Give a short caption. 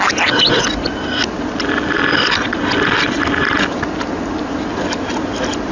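Pet budgerigar chatter played backwards: bursts of rapid, scratchy warbling and clicks.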